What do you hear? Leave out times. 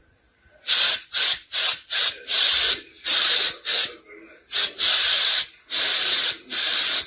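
Compressed-air paint spray gun spraying paint in a series of short hissing bursts as the trigger is pulled and released.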